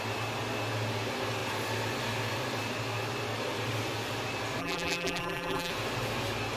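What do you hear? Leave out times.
Hair dryer blowing steadily, a constant whooshing hiss over a low motor hum.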